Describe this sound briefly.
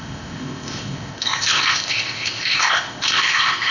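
Water poured from a plastic measuring cup into a wooden mixing bowl, splashing onto eggs and sugar.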